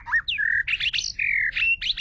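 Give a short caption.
White-rumped shama singing a loud, varied run of whistled phrases mixed with sharp clicking 'tạch' notes.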